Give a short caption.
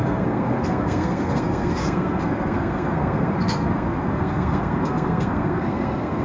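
Steady cabin noise of an Airbus A380 in flight: an even rushing hum of airflow and engines that holds at one level throughout, with a few faint clicks over it.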